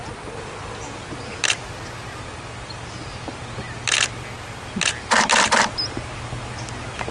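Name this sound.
camera shutter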